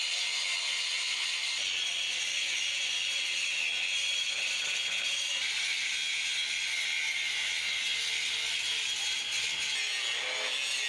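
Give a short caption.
Cordless angle grinder grinding steel tube: a continuous, even high-pitched grinding whine with a rasping edge.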